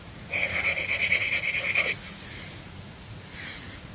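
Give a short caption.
Pencil shading on paper.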